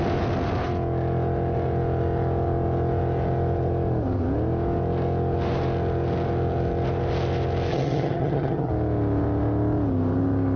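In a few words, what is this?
boat engine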